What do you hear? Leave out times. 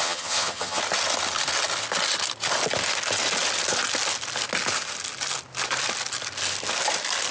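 Packaging in a delivery box rustling and crinkling in irregular handfuls as the packed items are rummaged through.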